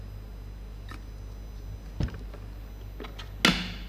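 Hard plastic clicks from a clip-lock food container being handled and its lid snapped shut, with a soft knock about two seconds in and two loud sharp snaps near the end, about half a second apart. A steady low hum lies underneath.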